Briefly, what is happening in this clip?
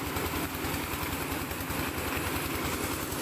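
Diesel engine running steadily under load, driving a corn sheller as cobs are fed in and threshed, with the rattle of the threshing drum mixed in.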